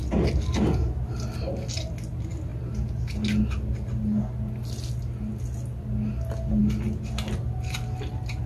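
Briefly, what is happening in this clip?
Hands stuffing longganisa filling through a cut plastic-bottle funnel into sausage casing.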